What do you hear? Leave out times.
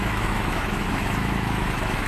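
Small motorcycle engine running steadily while a motorcycle-sidecar tricycle wades through floodwater, with a steady splashing and churning of water.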